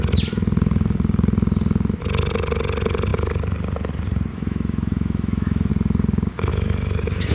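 Cheetah purring close up: a steady, low, rapidly pulsing rumble with short breaks about two and a half and six and a half seconds in. It is a contented purr while he is being scratched.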